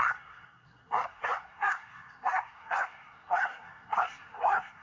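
A dog barking over and over in quick, sharp, high barks, about two a second.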